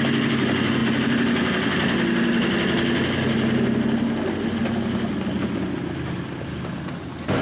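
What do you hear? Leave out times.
Toyota LandCruiser 70-series four-wheel drive towing an off-road camper trailer, its engine running with a steady hum as it drives along a dirt track.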